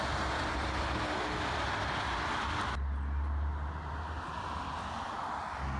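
Steady roar of highway traffic, tyres and engines, as a Cat tank truck goes by. It cuts off abruptly about two and a half seconds in, leaving a much quieter roadside with a low rumble and a faint falling whine of a distant vehicle.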